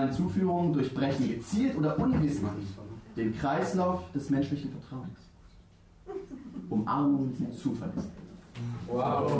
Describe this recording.
This is the second text, entitled ::Das Stöffchen::